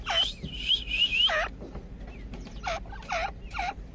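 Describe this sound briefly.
Grey francolins calling.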